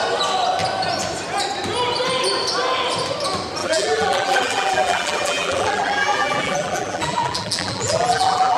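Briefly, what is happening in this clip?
Basketball game in a large echoing gym: a basketball bouncing on the hardwood court, with players and spectators shouting.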